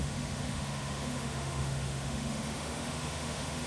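Nissan Navara pickup running steadily as its front winch slowly pulls it through deep mud: a constant low engine drone with no sudden knocks or changes.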